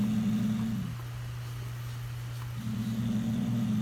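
House cat growling low in a warning standoff with another cat: one long growl that stops about a second in, then another that starts near three seconds and runs on.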